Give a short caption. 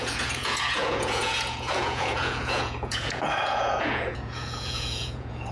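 Close-miked eating: chewing and slurping mouthfuls of spicy stew, with metal tongs and chopsticks clinking and scraping in a stainless steel pot, over a steady low hum.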